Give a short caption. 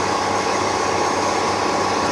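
A boat's engine running steadily under way, with water rushing and spraying past the hull.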